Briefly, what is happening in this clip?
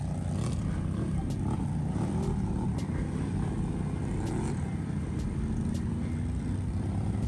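Can-Am Renegade XMR 1000 ATV with aftermarket exhaust.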